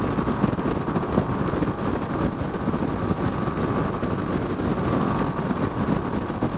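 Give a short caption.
Yamaha Fazer 250's single-cylinder engine running steadily at highway speed under constant wind rush on the bike-mounted microphone.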